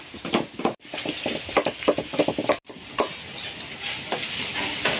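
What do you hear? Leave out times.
Wooden cooking stick mashing mukimo in a metal pot.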